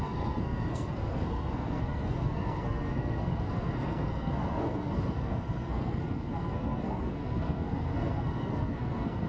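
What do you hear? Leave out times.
Electric train running steadily along the line, heard from inside the front car: a continuous rumble of wheels on rail with a faint steady whine above it.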